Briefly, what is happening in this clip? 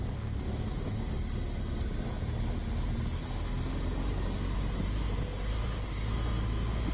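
Adventure motorcycle engine running steadily under way on a rocky gravel track.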